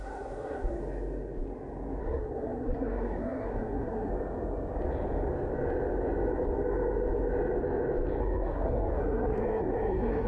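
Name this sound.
film soundtrack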